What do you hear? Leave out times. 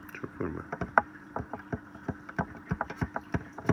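Handling of a phone held to a microscope eyepiece.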